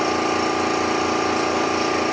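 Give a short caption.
Air Venturi 220-volt high-pressure air compressor running steadily as it pumps up a high-pressure air tank. A fast, even pulsing sits under a constant hum and whine.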